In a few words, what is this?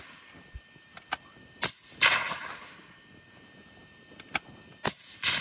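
rifle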